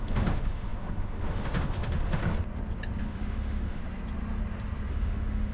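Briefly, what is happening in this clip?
Dennis Elite garbage truck driving, heard from inside the cab: a steady engine and road drone with scattered knocks and rattles throughout.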